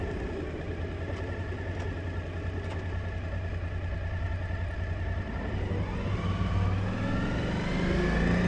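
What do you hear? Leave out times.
Suzuki V-Strom motorcycle's V-twin engine with road and wind noise, heard from the rider's position.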